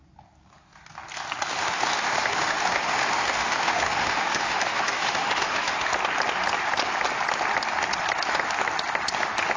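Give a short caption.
A concert band's final chord.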